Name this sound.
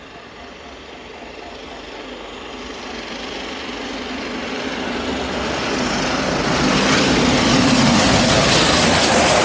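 train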